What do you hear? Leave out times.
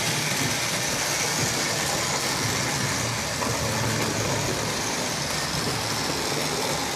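Model trains running on the layout's track: the steady whir of their small electric motors and wheels on the rails.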